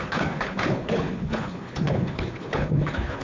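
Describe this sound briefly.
Nova Scotia duck tolling retriever's paws and claws knocking and clicking on wooden stairs and floor in an irregular run of steps, with the dog panting.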